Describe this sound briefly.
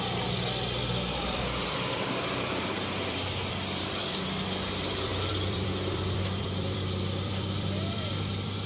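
Diesel engines of heavily loaded trucks, led by a Mitsubishi Fuso, running hard as they climb a grade and pass close by, with steady traffic noise.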